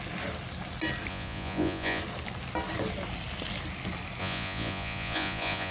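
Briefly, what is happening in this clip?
Turnip chunks frying in an onion and tomato masala with a steady sizzle, stirred with a wooden spoon that knocks sharply against the pot at irregular moments.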